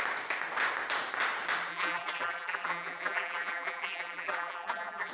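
Church congregation clapping together in a steady rhythm, about three claps a second, with voices mixed in; the clapping dies away near the end.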